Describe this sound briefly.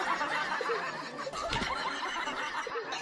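Snickering and chuckling laughter.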